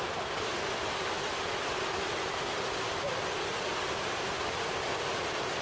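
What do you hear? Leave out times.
Waterfall pouring down a rock face and over a rocky cascade: a steady, even rush of falling water.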